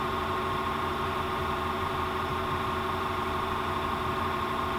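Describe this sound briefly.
Steady electrical hum with a faint hiss, the background noise of the recording setup; no other sound.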